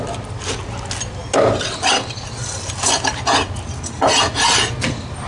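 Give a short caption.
Heavy cleaver chopping a raw plucked duck apart on a thick end-grain wooden chopping board: about ten sharp chops at an uneven pace.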